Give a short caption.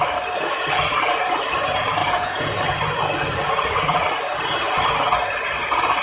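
Miyako electric hand mixer running steadily, its beaters whipping a frothy ice cream mixture in a plastic bowl until it turns light and fluffy.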